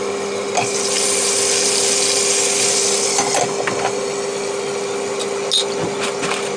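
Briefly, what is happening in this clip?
A steady hum throughout.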